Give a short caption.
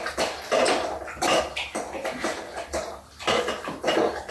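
Yellow Labrador retriever lapping water from a stainless steel bowl.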